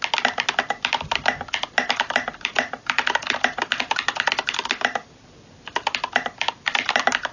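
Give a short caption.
Fast typing on a Glorious GMMK Pro mechanical keyboard with lubed Glorious Panda tactile switches and SA-profile Oblivion V2 keycaps: a steady stream of key clacks, broken by a few short pauses.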